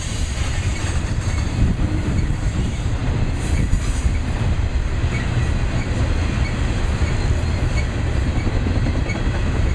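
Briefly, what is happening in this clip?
Intermodal freight train's double-stack and trailer cars rolling past close by: a steady heavy rumble of steel wheels on rail, with thin high-pitched wheel squeals coming and going.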